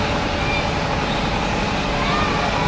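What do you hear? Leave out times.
Steady low background rumble with a faint constant hum and no speech: the hush of an assembled crowd holding a moment of silence.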